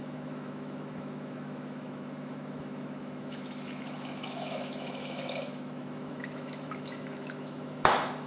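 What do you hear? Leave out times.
A steady low hum runs under a few short, sharp bursts.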